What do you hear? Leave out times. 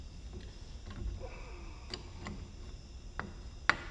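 Scattered metal clicks, taps and knocks of hand work on a Cat D3C dozer's pilot control joystick assembly, irregular.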